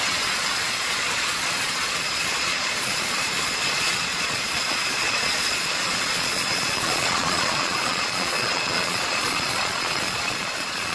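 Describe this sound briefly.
Helicopter noise heard inside the cabin: a steady rush of engine and rotor with a steady high-pitched whine.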